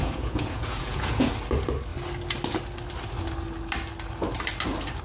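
A plastic spatula scraping cooked rice out of a metal colander into a steel pot, with irregular clicks and knocks as the spatula and colander tap against the pot. A faint steady hum runs underneath.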